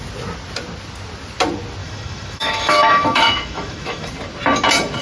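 Steel sawmill head-frame parts clanking and ringing as they are handled and fitted: one knock about one and a half seconds in, then two clusters of sharp metal clanks, around the middle and near the end.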